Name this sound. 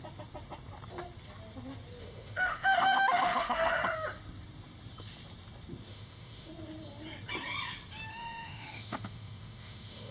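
chickens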